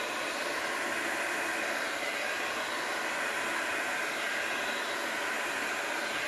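Handheld hair dryer blowing steadily onto wet paint, a constant even rush of air with no change in speed.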